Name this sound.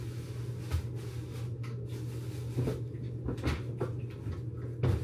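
plastic packaging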